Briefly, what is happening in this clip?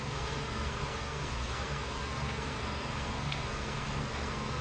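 Steady mechanical hum with a low drone and a few steady tones, unchanging throughout.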